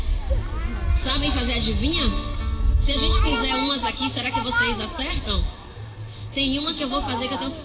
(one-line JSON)
{"title": "São Félix, BA, Brasil - Domingo no Porto", "date": "2014-03-23 18:15:00", "description": "Contos, Cantos e Acalantos: Apresentação da Canastra Real no Projeto Ourua (Casa de Barro) no Porto de São Félix. Gravado com Tascam DR 40.\nPaulo Vitor", "latitude": "-12.61", "longitude": "-38.97", "altitude": "6", "timezone": "America/Bahia"}